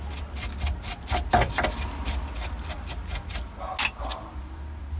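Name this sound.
cordless drill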